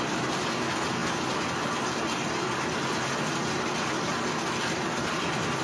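Bathtub tap running, water pouring steadily into the filling tub.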